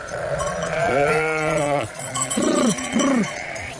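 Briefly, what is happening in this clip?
A flock of sheep and goats bleating, many calls overlapping one after another, some higher and thinner than others.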